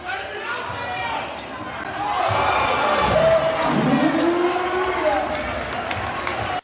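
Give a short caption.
Basketball game in a school gym: a crowd chatters steadily while a basketball is dribbled on the hardwood floor.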